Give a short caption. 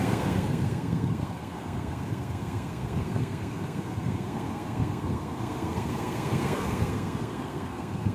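Sea surf breaking and washing up a sandy beach, with wind rumbling on the microphone.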